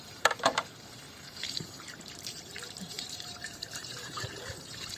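Water trickling, with a few sharp knocks about half a second in.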